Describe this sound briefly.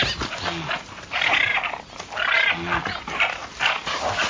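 Male guanacos fighting.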